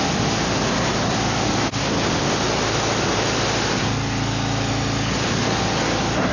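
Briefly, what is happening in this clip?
Pressure washer spraying water onto a side-by-side's plastic body panels: a loud, steady hiss with a constant hum underneath, rinsing off the degreasing soap.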